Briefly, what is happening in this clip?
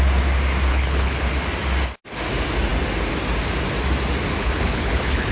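Steady rushing ambient noise with a heavy low rumble from wind on the phone microphone, on an open-sided elevated station platform.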